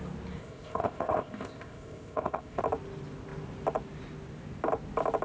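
Damp makeup sponge dabbing and rubbing water-based face paint onto skin, heard as short bursts of rapid creaky clicking, in about four groups.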